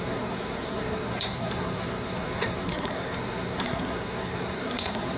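Metal tool clinking as the new ignition coil's mounting bolts on a Predator small engine are tightened: two sharp clinks, about one and a half seconds in and near the end, with a few faint ticks between.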